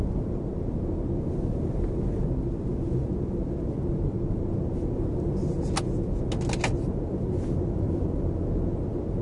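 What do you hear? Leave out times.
Steady low road and tyre rumble heard inside the cabin of a Lexus RX 450h at highway speed.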